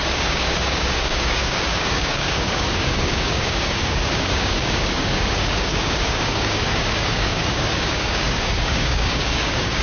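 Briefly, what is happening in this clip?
Steady rain, an even hiss.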